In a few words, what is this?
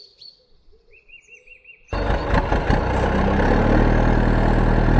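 truck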